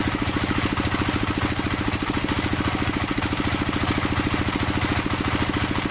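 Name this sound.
engine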